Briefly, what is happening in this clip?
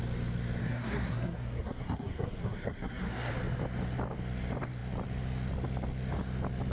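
Bus engine droning steadily, heard from inside the moving bus, with road noise and frequent small rattles and knocks from the bus body.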